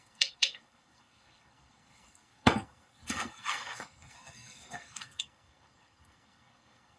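Workbench handling sounds: two light clicks, a sharp knock about two and a half seconds in, then leather pieces rustling and sliding on a cutting mat as they are turned over.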